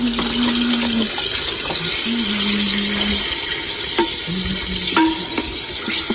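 Blended tomato mixture poured from a plastic tub into an aluminium pot, then a wooden spoon stirring the sauce and knocking a few times against the pot. A low held hum comes and goes behind it, changing pitch every second or so.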